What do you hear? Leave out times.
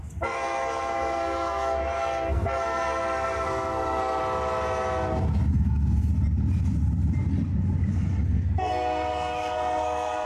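Diesel freight locomotives sounding a multi-note air horn in several long blasts for a road grade crossing.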